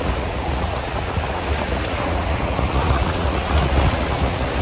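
Steady wind noise on the microphone over the wash of shallow seawater, with water splashing around people wading through it.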